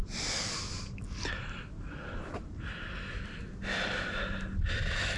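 A hiker breathing hard, in and out about once a second, with a footfall thud about four and a half seconds in.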